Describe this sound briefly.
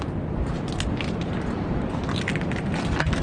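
Footsteps crunching over grit and rust debris on a walkway: irregular crackling crunches.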